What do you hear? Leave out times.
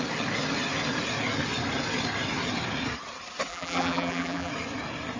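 Battery-powered electric ice auger drilling through lake ice: a steady motor whir with the grind of the blade cutting ice.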